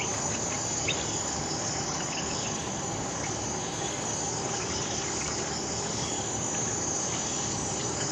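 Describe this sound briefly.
A steady, high-pitched insect drone runs on without a break, with a few faint, short bird calls scattered through it.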